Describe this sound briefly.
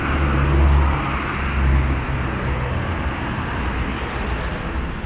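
Street traffic.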